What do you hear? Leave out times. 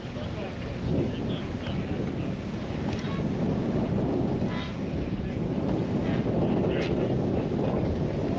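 Wind buffeting the microphone.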